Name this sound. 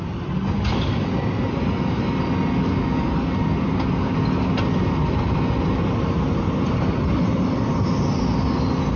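garbage truck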